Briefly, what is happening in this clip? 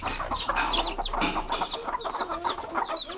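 A small flock of hens and a rooster clucking.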